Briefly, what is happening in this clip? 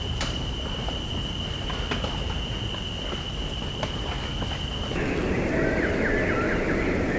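Birds calling in a series of short recordings joined end to end.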